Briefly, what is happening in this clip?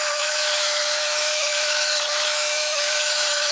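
Steady high-pitched mechanical whine held at one unchanging pitch, with fainter overtones above it over a hiss.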